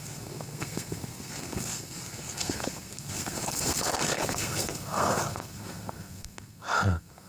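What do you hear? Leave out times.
Footsteps on a sandy canyon floor.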